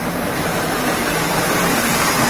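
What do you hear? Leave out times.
Hornby OO-gauge model trains running.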